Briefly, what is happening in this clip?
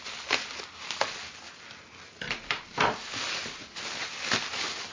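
Bubble wrap being handled and pulled open by hand, with irregular crinkling, rustling and sharp crackles.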